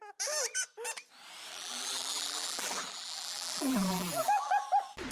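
Motor-driven propeller spinning up: a whirring rush of air with a thin whine that climbs in pitch, holds, then eases down. Laughing voices come before it and shouts near the end.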